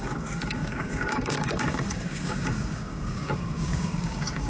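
Light metal clicks and taps from a rod holder's rail-mount clamp and its screws being handled and fitted against a boat rail. There is a cluster of clicks about one and a half seconds in and a couple more later, over a faint background hum.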